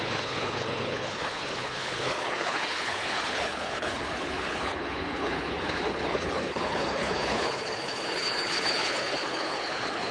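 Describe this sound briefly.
Diesel-powered trains rolling past with wheel and rail noise over the steady drone of the locomotive engines.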